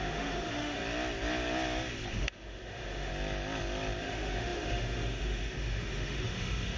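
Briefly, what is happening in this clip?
Suzuki SV1000 V-twin motorcycle engine powering an off-road buggy, revving hard and climbing in pitch through gear after gear.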